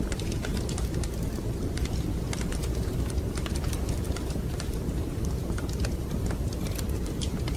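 Wood fire crackling in a fireplace: many irregular sharp pops and snaps over a steady low rumble.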